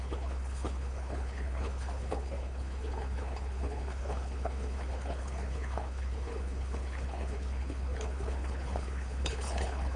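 A person eating with a metal spoon from a ceramic plate, picked up close by a clip-on microphone: irregular mouth and chewing sounds with small spoon clicks against the plate, one sharper click near the end. A steady low hum runs underneath throughout.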